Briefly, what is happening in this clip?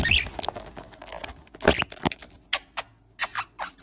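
Pets nibbling and tugging at fresh grass stalks, making crisp crunches and rustles.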